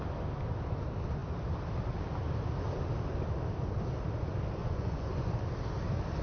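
Ocean surf breaking and washing along a rocky cobble beach, steady throughout, with wind on the microphone adding a low rumble.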